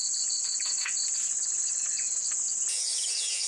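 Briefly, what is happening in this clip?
Steady high trilling chorus of crickets and other night insects.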